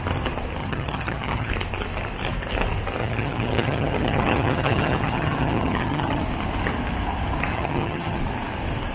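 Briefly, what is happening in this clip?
Steady rain falling on a city street, with many small drop impacts.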